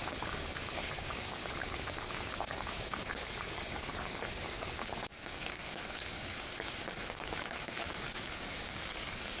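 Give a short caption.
Stew simmering in a clay bowl set on campfire embers: a steady sizzling hiss with many small crackles and ticks scattered through it.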